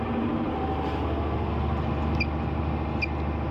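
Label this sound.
boat engine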